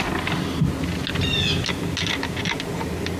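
Scattered light clicks and ticks of a screwdriver and small screws being worked out of the plastic vapor separator cover on an outboard engine, with a brief high chirp about a second in.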